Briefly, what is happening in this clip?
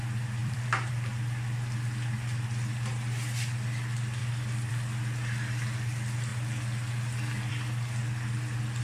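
A steady low hum runs throughout, with a few sparse clicks and scrapes of a plastic spatula against a nonstick wok as bottle gourd and ground pork are stirred.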